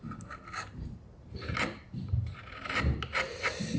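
Carving chisel paring and scraping the edge of a small scroll-sawn wooden piece in several short, irregular strokes, cleaning up untidy grain.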